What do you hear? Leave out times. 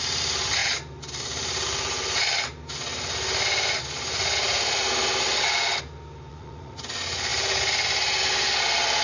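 Diamond parting tool cutting into a wood blank spinning on a mini wood lathe, flattening an end face that has turned convex: a steady scraping hiss of the cut in several long passes, with brief breaks.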